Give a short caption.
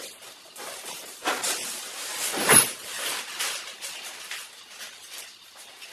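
Cardboard box and packing material rustling and scraping as hands rummage inside a large carton.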